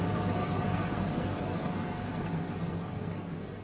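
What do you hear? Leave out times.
Reef aquarium water circulating, a steady pouring and trickling of water with a steady hum from the tank's pump, gradually fading out.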